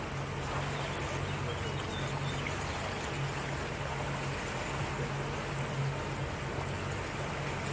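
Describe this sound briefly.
Motorboat engine running steadily, a low pulsing hum, with water rushing along the hull.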